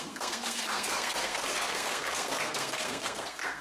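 Audience applauding. The clapping breaks out right at the start, stays strong throughout and begins to thin at the very end.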